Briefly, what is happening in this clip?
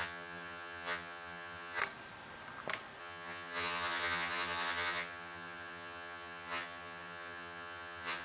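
Electromechanical relays on an 8-channel relay module clicking on and off in sequence as the CNC controller switches its outputs. The clicking keeps changing speed as the controller's inputs are triggered.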